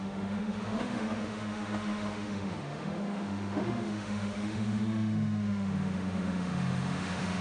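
Several jet ski engines running at speed, their pitch rising and falling as the riders turn and throttle, overlapping one another over the hiss of spray and small surf breaking on the beach.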